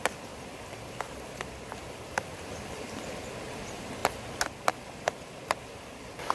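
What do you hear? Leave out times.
Metal spoon tapping and scraping on a ceramic plate while roasted eggplant is spread out, as scattered sharp clinks.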